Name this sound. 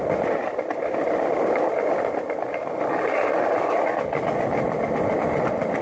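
skateboard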